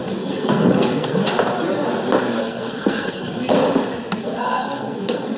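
Indistinct chatter of people talking in a large hall, broken by scattered sharp knocks and clicks, about half a dozen of them.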